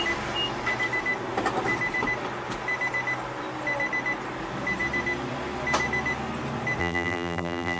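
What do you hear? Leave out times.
Car's interior warning chime.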